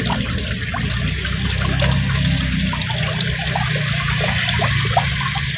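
Water trickling softly in a muddy rice-paddy ditch, with many small drips and gurgles throughout.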